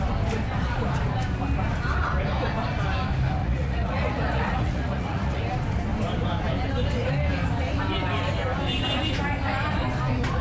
neoscenes: cafe for lunch with Morgan
Sydney NSW, Australia, 21 November 2009